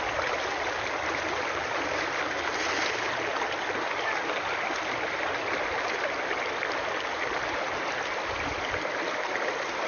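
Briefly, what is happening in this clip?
Shallow stream flowing over stones and pebbles: a steady rush of running water.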